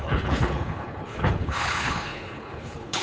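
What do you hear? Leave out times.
Tobu 20070-series subway car standing at a station with its doors open.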